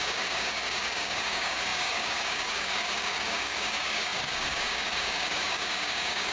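Four GeForce GTX 480 graphics cards in quad SLI, their blower fans running flat out under full FurMark load: a steady, loud rush of air with a faint high whine.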